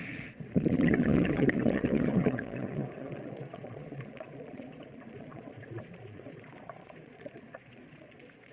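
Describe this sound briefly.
Scuba diver breathing through a regulator underwater. Each breath is a short hiss on the inhale.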